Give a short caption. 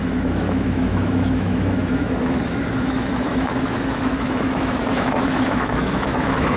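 Pickup truck's 5.8-litre V8 gas engine running with a steady hum.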